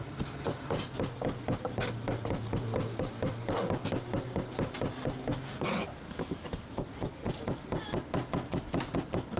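Steel meat cleaver chopping grilled steak (carne asada), then chorizo near the end, on a cutting board: rapid, even chops about five a second.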